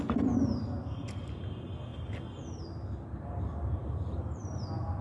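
A small bird calling three times, each call a short high whistle sliding down in pitch, about two seconds apart. A brief louder voice-like sound comes right at the start, over a faint outdoor background.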